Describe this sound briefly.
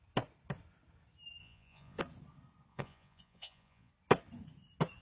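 Glass bottles clinking and knocking as they are handled and set down.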